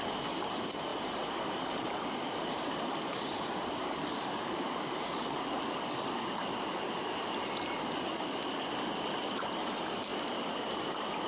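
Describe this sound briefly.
Shallow river running over a stony riffle: a steady, even rush of flowing water.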